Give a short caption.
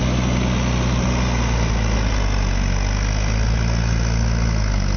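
Mahindra Yuvo 575 tractor's four-cylinder diesel engine running steadily.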